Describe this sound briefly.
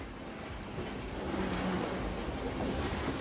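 Loaded coal train rolling past close by: the steel wheels of the coal hopper cars clack over the rail joints in a steady run of clicks, over the rumble of the train and its diesel locomotives.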